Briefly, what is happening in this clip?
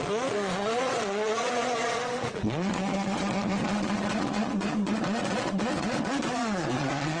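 Rally1 cars' 1.6-litre turbocharged four-cylinder engines revving hard and pulling away, the note climbing and dropping with quick gear changes.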